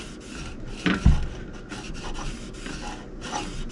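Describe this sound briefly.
Paper sticker being peeled from its backing and rubbed down onto a circuit board by hand, a continuous light paper rustle and rub.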